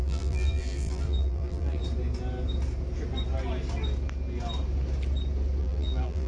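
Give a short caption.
Volvo B7TL bus's six-cylinder diesel engine idling steadily, heard from inside the saloon as a constant low hum, with a faint regular high ticking over it.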